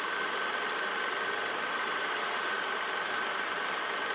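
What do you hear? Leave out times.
Steady mechanical running noise with a constant high whine, unchanging in level and pitch throughout.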